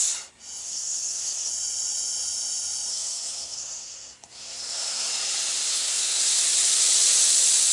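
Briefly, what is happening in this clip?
Pacific gopher snake hissing defensively: the agitated snake gives a series of loud, high-pitched hisses. The first is short.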